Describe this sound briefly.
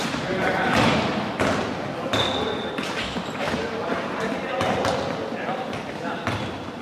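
Handballs bouncing and thudding on a wooden sports-hall floor throughout, many irregular impacts echoing in the large hall, with short high squeaks from players' shoes now and then.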